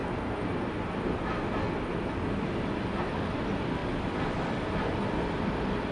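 Steady background noise: an even hiss with a faint, constant high whine, with no distinct events.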